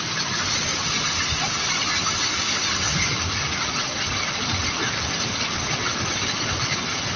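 Steady background hiss with an uneven low rumble beneath, with no distinct events.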